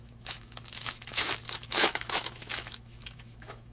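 Crinkling of a foil trading-card pack wrapper being handled, in a run of crackles from about half a second in until about three seconds, loudest near the middle.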